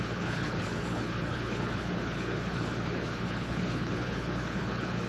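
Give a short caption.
MBTA Green Line light-rail car running into its last stop.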